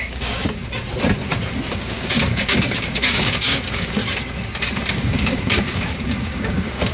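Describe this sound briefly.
Tourist train carriages running over a rough plantation track, with a steady low rumble and frequent rattles and knocks as they jolt along.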